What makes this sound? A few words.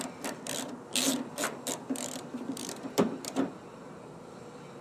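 ratchet wrench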